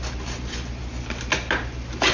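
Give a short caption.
Thin plastic water bottle being handled: irregular crinkles, clicks and scrapes as wooden skewers and rubber bands are worked around it.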